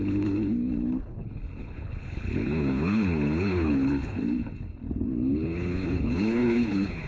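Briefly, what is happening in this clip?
Dirt bike engine revving up and dropping off over and over as the rider works the throttle along a rough, muddy trail.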